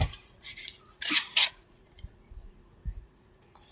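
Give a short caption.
Handling noise from plush toys and a plastic toy ball: irregular cloth rustles and scrapes with several sharp clicks.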